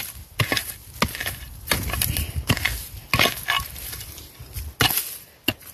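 Small pick-mattock chopping into dry, stony soil: about eight sharp strikes at an uneven pace, with a pause near the middle.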